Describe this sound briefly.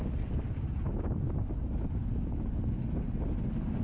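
A tuk tuk's small engine running steadily as it drives, a low rumble.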